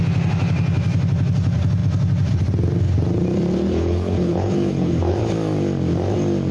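Honda Wave 125i's single-cylinder four-stroke engine running through an aftermarket RS8 dual-tip muffler. It holds a steady idle, then from about halfway through is revved up and down several times.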